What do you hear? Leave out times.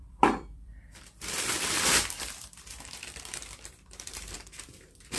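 Crinkly packaging being handled.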